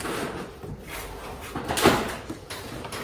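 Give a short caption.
Irregular knocks, clicks and clatters from hands-on work with tools and electrical wire at a wooden stud wall.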